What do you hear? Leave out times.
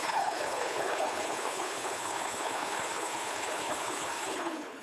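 A 4-gallon shop vacuum running steadily, switched by a relay from the miter saw.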